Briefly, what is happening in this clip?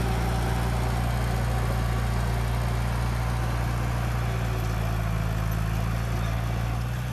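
Komatsu D31P crawler bulldozer's diesel engine running steadily.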